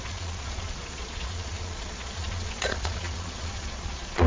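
Beef and radish sizzling in a pot, a steady hiss. A small click about two and a half seconds in, then a sharp knock a moment before the end.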